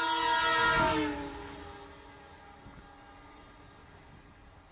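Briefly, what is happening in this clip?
WDM 3A diesel locomotive horn sounding two long blasts.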